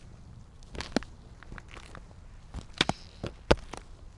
path of seasons, meadow, piramida - frozen snow, paper
winter, snow, ice, trees breaking, train ...
Maribor, Slovenia, 3 February 2014, ~17:00